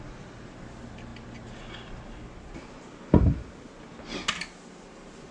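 A door thudding shut, followed about a second later by a couple of sharp clicks.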